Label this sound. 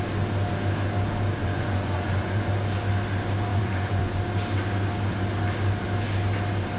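factory machinery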